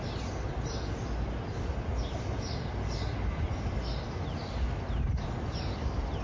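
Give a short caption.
Songbirds chirping over and over in the trees, some calls sliding down in pitch, over a steady low rumble.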